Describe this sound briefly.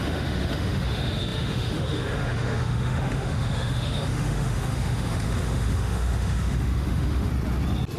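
Busy street traffic with a crowd: vehicle engines running and people talking, with a heavy low rumble throughout and a few short high-pitched tones.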